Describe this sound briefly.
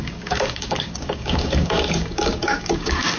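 Close-up eating sounds from pickled mud snails.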